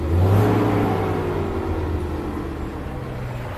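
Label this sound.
outboard motor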